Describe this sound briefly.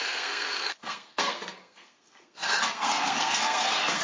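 Angle grinder with a cutting disc cutting through a steel stove chimney pipe.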